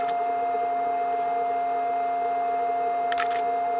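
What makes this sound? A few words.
machine hum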